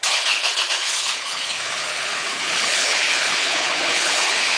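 1998 Toyota Tacoma's 2.7-litre four-cylinder engine starting up about a third of half a second in and then running steadily on freshly fitted spark plugs and plug wires, which the owner says cured a misfire on cylinder two.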